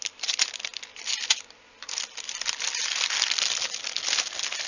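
Clear plastic packaging bags crinkling as they are handled: short scattered crackles for about two seconds, then a dense, continuous crinkle.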